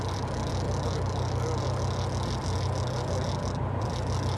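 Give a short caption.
Fishing boat's engine running steadily with a low, even hum.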